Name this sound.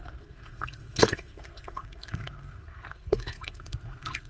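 water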